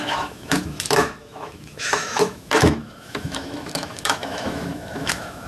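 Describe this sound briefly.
Tech Deck fingerboard being flicked through tricks on a wooden surface: uneven clusters of sharp clacks as the tail pops and the deck and wheels land, with short pauses between tries.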